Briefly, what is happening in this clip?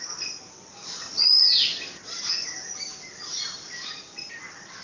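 Songbirds singing and chirping, many short calls overlapping.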